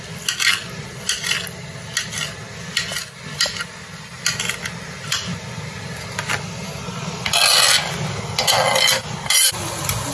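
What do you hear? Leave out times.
Kitchen knife chopping tomatoes on a glass cutting board.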